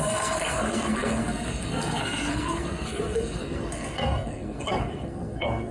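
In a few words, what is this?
pouring water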